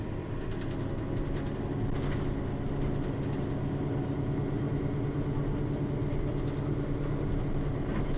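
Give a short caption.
Mercedes-Benz Citaro city bus's rear-mounted engine idling steadily while the bus stands still.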